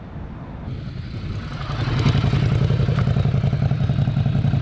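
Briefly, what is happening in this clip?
Ducati Scrambler Desert Sled's air-cooled L-twin with a Termignoni exhaust being started.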